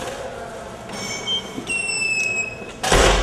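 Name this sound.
door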